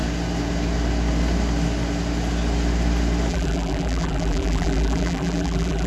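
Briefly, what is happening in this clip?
Steady low mechanical hum from a running motor or appliance, holding a few constant tones over a low rumble without change.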